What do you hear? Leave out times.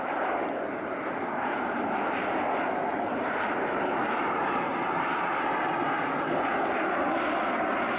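F-16 fighter's single Pratt & Whitney F100 turbofan jet engine heard from the ground as the jet flies by overhead: a loud, continuous rushing jet noise with faint tones slowly sinking in pitch.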